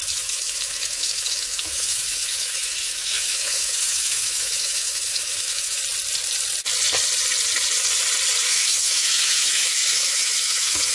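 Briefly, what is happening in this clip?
Butter and oil sizzling in a hot frying pan.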